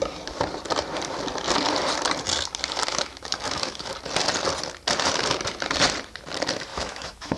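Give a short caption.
Plastic LEGO parts bags being handled and opened.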